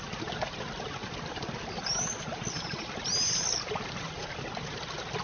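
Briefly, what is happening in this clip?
Waterfall rushing steadily.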